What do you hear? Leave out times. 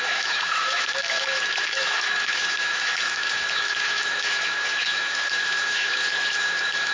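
Water from a garden hose running over a cow's hide and splashing onto wet ground, a steady hiss with many small splashes, as the cow is washed by hand.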